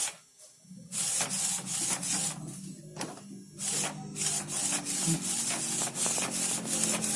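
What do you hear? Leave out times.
Epson L380 inkjet printer making a colour copy. A few separate noisy mechanical bursts come first.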